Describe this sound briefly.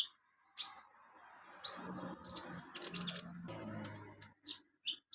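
Kolibri ninja, a sunbird, calling: a single sharp chip.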